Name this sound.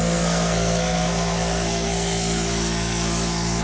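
spray gun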